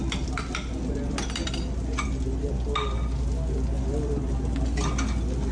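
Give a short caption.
Sizzling of eggs and hash browns frying on a flat-top griddle and in small skillets, broken by repeated sharp clinks and scrapes of a metal utensil against a skillet as scrambled eggs are stirred and scraped out onto plates.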